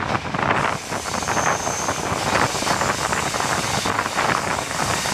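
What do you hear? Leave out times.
A diesel-hauled passenger train running along the track, heard from an open carriage window: a steady rumble and clatter of wheels on rails mixed with wind buffeting the microphone.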